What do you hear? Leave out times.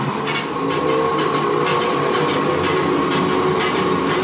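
A small motor whirring steadily with a constant whine and a low hum, in the manner of an air blower or fan.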